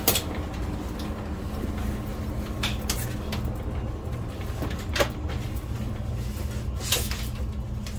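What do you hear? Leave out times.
Steady low hum of a stationary ICE high-speed train's onboard systems heard inside the carriage, with scattered clicks and knocks from passengers boarding.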